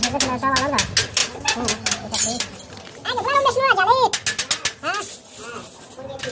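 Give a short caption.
Steel tie wire being twisted and snipped with pliers on a rebar column cage: clusters of sharp metal clicks and clinks.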